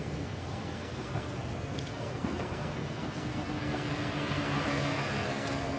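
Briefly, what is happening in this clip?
City street traffic: a steady din of passing cars and engines running.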